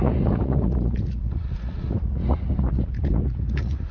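Wind buffeting the microphone as a steady low rumble, with scattered light clicks and taps as pliers work a small lure's hook out of a small snook's mouth.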